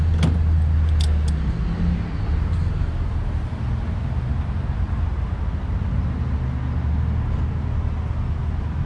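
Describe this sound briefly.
Diesel dispenser pumping fuel through the nozzle into a pickup's tank: a steady low hum.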